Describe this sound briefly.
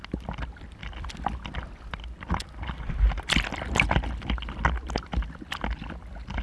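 Seawater splashing and sloshing against a GoPro held at the surface in choppy sea, with many sharp splashes.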